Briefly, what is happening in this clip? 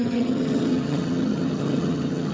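F450 quadcopter's brushless motors and propellers buzzing steadily in a hover, heard close up from the camera on the frame.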